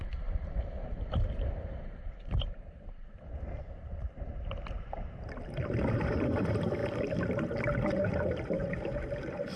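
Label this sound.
scuba bubbles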